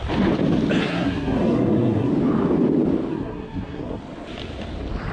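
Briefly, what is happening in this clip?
Snowboard sliding and scraping over packed snow with wind buffeting the action camera's microphone.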